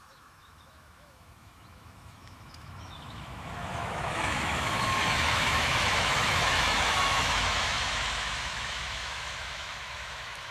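SNCF TER 2N NG (Z 24500 class) double-deck electric multiple unit running past, its running noise swelling over a few seconds, holding, then slowly fading as it draws away.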